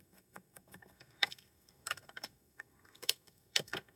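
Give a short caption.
Light clicks and taps of craft tools on a glass media mat as a marker is uncapped and dabbed to color a tiny paper buckle.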